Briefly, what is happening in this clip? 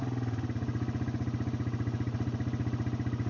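Suzuki LT230S quad's air-cooled single-cylinder four-stroke engine idling steadily.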